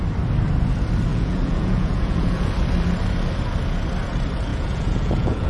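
Steady low rumble of street traffic, with wind buffeting the microphone.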